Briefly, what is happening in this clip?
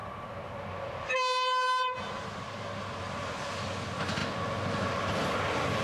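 Diesel freight locomotives approaching, their engine drone growing steadily louder.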